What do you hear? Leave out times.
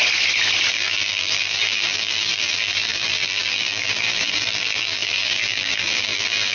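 Battered banana fritters sizzling steadily in hot oil in a wok, nearly cooked through, with a few light clicks of a spatula against the pan.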